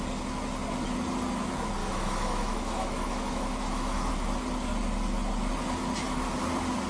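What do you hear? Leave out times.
Diesel engine of an Alexander Dennis Enviro 400 double-decker bus running under way, heard from inside the upper deck.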